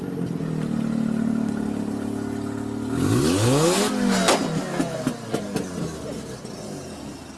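Mazda RX-7 FC's 13B rotary engine idling through its exhaust. About three seconds in it is revved sharply, the pitch climbing and falling back, with a smaller blip just after, then it settles and fades.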